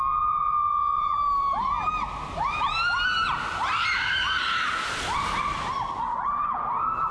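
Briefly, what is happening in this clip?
Women screaming as they ride a tube down an enclosed water slide.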